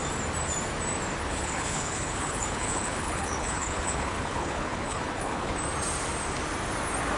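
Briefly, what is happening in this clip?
Steady city road traffic, with buses and cars passing on a busy street.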